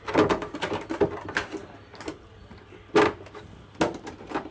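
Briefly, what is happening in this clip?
Hard plastic knocks, clicks and rubbing as the top tank and front housing of a wall-mounted RO water purifier are handled and worked loose.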